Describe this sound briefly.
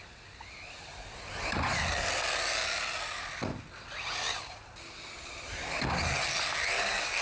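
Electric RC buggy's brushless motor (Arrma Typhon on 4S with a 2150kv motor) whining up and down as it is throttled, broken by several sharp knocks as the buggy lands or hits the ground.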